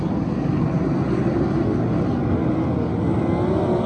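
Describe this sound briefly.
A field of 410 sprint cars racing on a dirt oval, their 410-cubic-inch V8 engines overlapping and rising and falling in pitch as the cars go by and recede.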